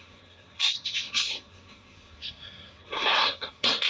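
Several short bursts of plastic rustling and sliding as a trading card is slipped into a clear plastic penny sleeve and handled.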